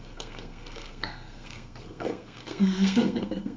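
A drink sipped through a plastic straw from a cup with ice, with small slurping and clicking sounds, then a brief voiced 'mm' sound about two and a half seconds in.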